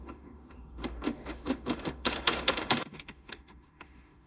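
Rapid clicking as the plastic locking knob on the Makita DLM330 mower's folding handle is turned and the metal handle is handled. The clicks come several a second for about two seconds and are loudest near the middle.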